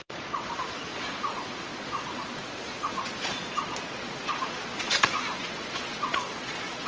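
An animal's short chirping call repeated at a steady pace, about three calls every two seconds. Leaves crackle and rustle from being handled about four and a half seconds in.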